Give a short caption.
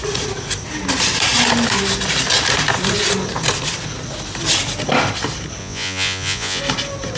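Sheet of paper being folded and creased by hand: irregular rustling and crinkling, with sharp brushing strokes as the folds are pressed flat.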